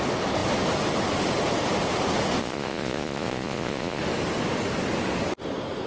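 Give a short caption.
Water pouring over a river weir, a steady rushing.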